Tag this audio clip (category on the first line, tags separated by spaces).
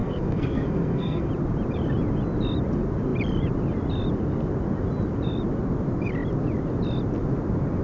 Soundscapes > Nature
field-recording estuary shore-birds